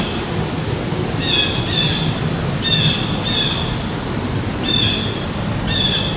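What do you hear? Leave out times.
A bird calling over and over in the woods.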